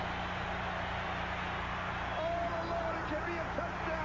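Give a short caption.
Stadium crowd noise from a football broadcast: a steady wash of crowd sound.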